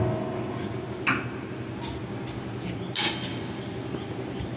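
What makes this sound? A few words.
clicks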